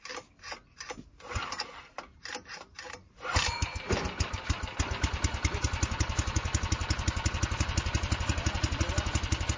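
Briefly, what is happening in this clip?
Small gasoline engine on a power sprayer being started by hand.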